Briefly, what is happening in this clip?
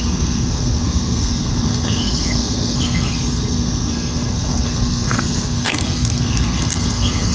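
A steady insect drone with short chirping bird calls, repeated in small groups, over a low steady hum and rumble.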